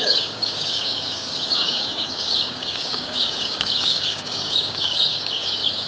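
Dense, steady high-pitched chirping chorus that runs on without a break.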